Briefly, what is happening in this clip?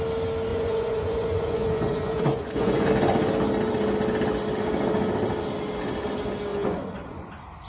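Electric motor and gearbox of a homemade RC model crane whining steadily as its telescopic boom extends.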